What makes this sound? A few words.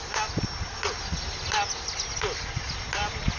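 hand claps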